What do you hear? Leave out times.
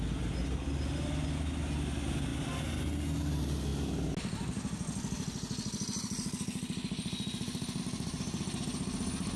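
Diesel engines of single-decker buses in street traffic.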